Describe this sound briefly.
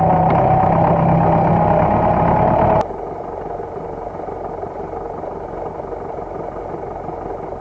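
Massey Ferguson 35 tractor engine running steadily under load while pulling a harrow through tilled soil.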